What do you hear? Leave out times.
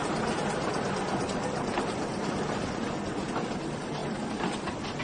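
The Gulflander diesel railmotor approaching and passing close by.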